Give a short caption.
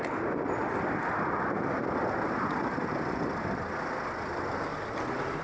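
Steady rushing wind and road noise from riding a bicycle in traffic, picked up by a head-mounted camera, with a few short sharp clicks.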